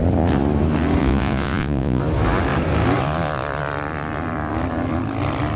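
Motocross dirt bike engines revving hard and dropping back as the bikes ride a dirt track. The pitch rises and falls over and over with throttle and gear changes.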